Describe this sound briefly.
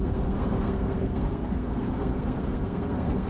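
Opel Blazer cruising at highway speed, about 100 km/h, heard from inside the cabin: a steady drone of engine, tyre and wind noise with a constant hum.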